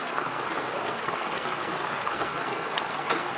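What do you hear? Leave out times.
Shallow rocky stream running steadily, with water sloshing as gravel is washed by hand over a gold-catching carpet in the current. A few louder splashes.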